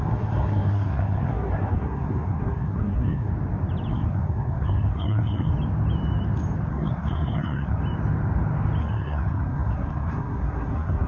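Steady low rumble and hiss, with a small bird chirping a string of short, high calls through the middle.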